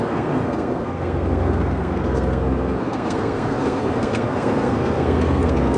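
Steady low rumble of a moving vehicle heard from inside, with a deep hum that swells about half a second in and again near the end.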